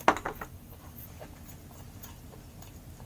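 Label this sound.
utensil on bowl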